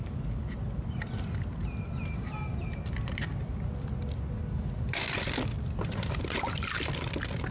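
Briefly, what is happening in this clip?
Water splashing and sloshing in a tub as hands move toy cars and floating plastic balls about, with three louder splashes and small plastic clicks in between.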